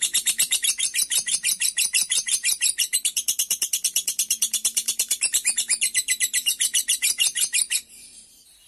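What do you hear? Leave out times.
Lovebird giving a long 'ngekek': a rapid, unbroken chatter of high, shrill notes, the excited call that keepers use to rouse rival lovebirds.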